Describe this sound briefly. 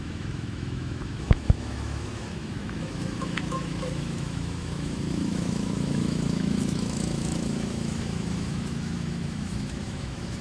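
Low rumble of motor traffic, swelling and fading a few times.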